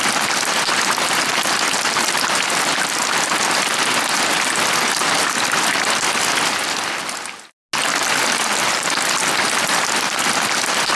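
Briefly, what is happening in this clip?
Water splashing and pattering: a steady hiss of many small drops.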